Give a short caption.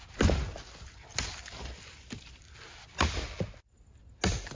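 Skrama 240 carbon-steel bush knife chopping a branch against a fallen log: sharp chops.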